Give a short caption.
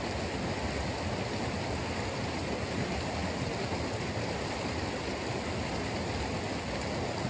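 Stream water rushing steadily.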